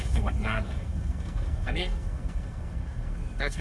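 Steady low rumble of a tour coach's engine and road noise, heard from inside the cabin while the coach drives along the highway, with short bits of a voice in the first second and again about two seconds in.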